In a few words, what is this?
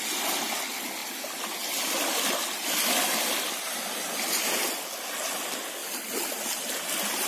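sea waves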